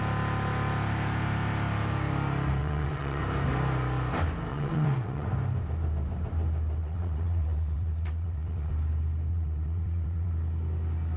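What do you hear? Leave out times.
Camaro race car's V8 heard from inside the cockpit, driving at low speed.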